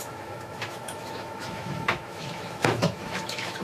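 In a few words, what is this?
spice shaker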